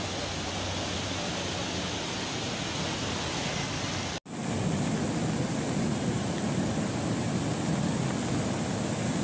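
Steady rushing roar of the flooded, muddy Swat River in spate, with a faint low hum under it in the first half. About halfway through the sound cuts out for an instant and comes back fuller and deeper.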